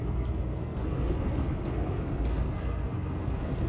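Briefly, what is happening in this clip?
Cabin noise of a Volvo B9R coach under way: the rear-mounted six-cylinder diesel engine and road noise make a steady low drone that shifts slightly in pitch a few times. Light interior rattles and clicks come through.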